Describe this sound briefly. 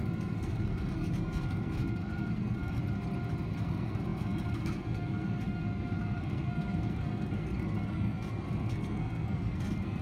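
Cabin noise of a Boeing 777-300ER's GE90 engines at takeoff thrust, heard from a window seat beside the engine.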